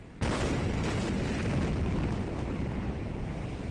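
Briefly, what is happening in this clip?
Blast of the 2020 Beirut port ammonium nitrate explosion.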